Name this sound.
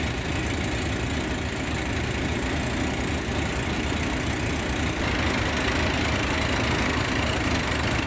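diesel locomotive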